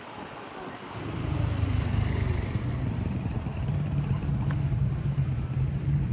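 Road traffic heard from a moving electric motorcycle. A low rumble swells about a second in and settles into a steady low hum.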